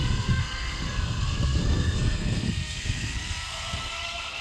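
Zipline trolley pulleys running along the steel cable, giving a steady whine that slowly rises in pitch, with heavy wind rumble on the microphone.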